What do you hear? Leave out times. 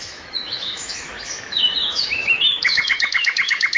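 Common nightingale singing: varied phrases of fast repeated notes and trills at many pitches, separated by short pauses.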